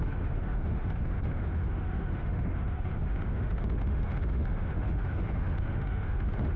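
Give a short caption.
Steady, loud riding noise picked up by a motorcycle-mounted camera: the rush of wind and the engine at cruising speed, heaviest in the low end, with a faint steady whine above it.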